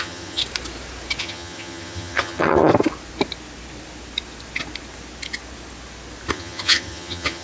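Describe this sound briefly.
Diagonal cutters snipping and cracking the plastic housing of a GFCI plug around its blades, among small clicks.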